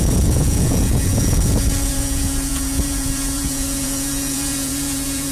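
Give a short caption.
Leopard brushless electric motor spinning a propeller on a test bench.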